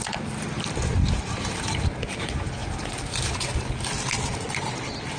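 Potato wafers crunching as several people bite and chew them quickly: scattered sharp crunches, a double one right at the start and the loudest about four seconds in.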